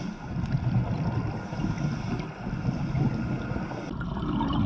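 Underwater recording during a scuba dive: a steady low rumble of water against the camera housing, with gurgling bubbles from the divers' exhalations. The higher part of the sound drops away abruptly a little after three and a half seconds in.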